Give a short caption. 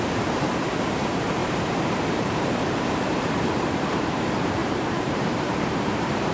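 The Rhine Falls rushing and churning: the loud, steady, unbroken noise of a huge volume of water crashing over the rocks.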